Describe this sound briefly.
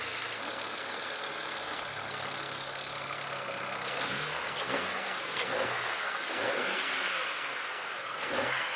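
BMW 335i's twin-turbo inline-six, fitted with open cone-filter air intakes, idling steadily.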